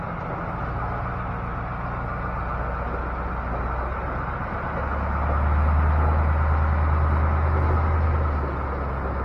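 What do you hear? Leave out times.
Ford L8000 dump truck's engine running as the truck is driven in the yard.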